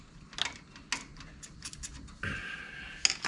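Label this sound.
wire connectors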